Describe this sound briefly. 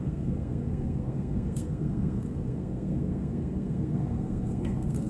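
Steady low room hum with a few faint clicks.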